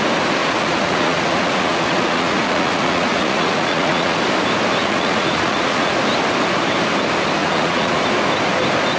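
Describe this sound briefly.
Steady rush of flowing river water over shallows.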